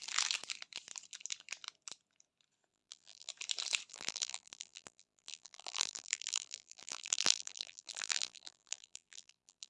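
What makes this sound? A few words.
candy wrapper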